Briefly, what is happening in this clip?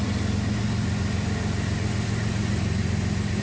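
Union Pacific freight train passing close by: the diesel locomotives run past with a heavy, steady rumble.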